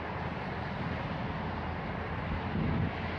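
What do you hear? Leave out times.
Steady outdoor city ambience, a wash of distant traffic noise.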